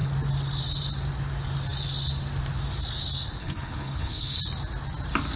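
Insects calling: a high-pitched pulsing chorus that repeats about once a second, each pulse under half a second long, over a steady, even higher insect drone.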